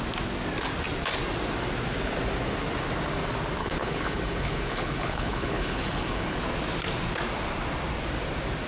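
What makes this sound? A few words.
traffic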